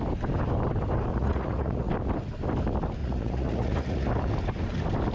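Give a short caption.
Wind buffeting the microphone over the rumble and rattle of a mountain bike's tyres and frame on a dirt forest trail at speed, with many small knocks from bumps.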